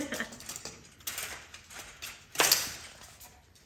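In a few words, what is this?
dog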